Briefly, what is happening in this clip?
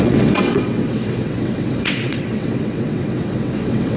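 Snooker shot.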